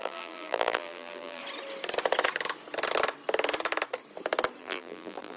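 Rooftop shingle-laying work: several short bursts of rapid, evenly spaced sharp clicks, the first about half a second in and the rest between about two and four and a half seconds in.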